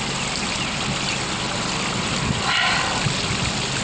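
Steady outdoor background hiss, broken about three-quarters of the way through by one short, pitched sound that is the loudest moment.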